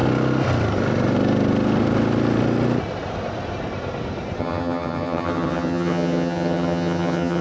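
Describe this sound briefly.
Motorcycle engine running under way, its pitch rising again and again as it accelerates and shifts through the gears.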